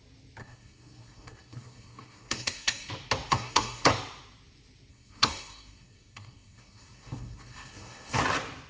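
Kitchen utensils being handled: a quick run of about ten sharp taps over a second and a half, then a single louder knock, and a brief rustling scrape near the end.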